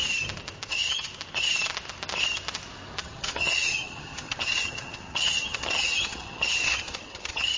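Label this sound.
firework barrage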